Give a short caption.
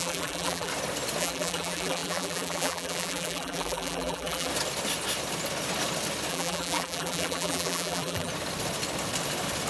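Sugar beet rescreener running: its conveyor belts and vibrating shaker make a steady, loud mechanical din. Through it comes a continuous clatter of small knocks as beets and dirt tumble through the machine and off the conveyors.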